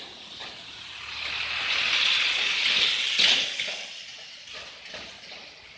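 A vehicle passing on a wet road. Tyre hiss with a faint low engine hum swells over about two seconds and then fades, with a sharp click at the loudest point.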